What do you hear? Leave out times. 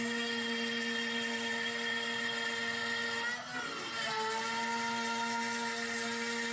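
CNC router spindle running at 12,000 rpm with an end mill cutting MDF: a steady, multi-toned whine.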